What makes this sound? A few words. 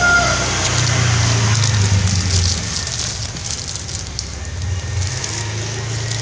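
animal call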